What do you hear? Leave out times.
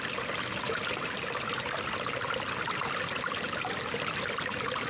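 Shallow, rocky stream flowing and trickling over stones: a steady rush of water with constant small gurgles and splashes.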